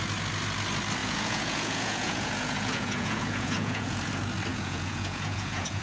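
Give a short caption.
Diesel tractor engine running as the tractor pulls a loaded trolley over mud.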